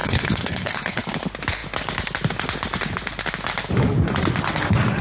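Rapid small-arms gunfire in a battle, many sharp cracks a second, largely incoming enemy fire. About four seconds in a low rumble joins it, with one loud thump near the end.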